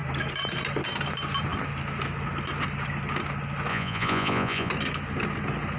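Repeated metallic clinks and taps of a wrench and sling shackles against an excavator's hydraulic control valve block, over the steady hum of an idling engine.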